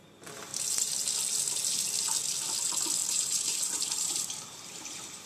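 A kitchen faucet running water, likely into a measuring cup for the batter's cup of water. It comes on under half a second in and runs full for about four seconds, then drops to a quieter flow near the end.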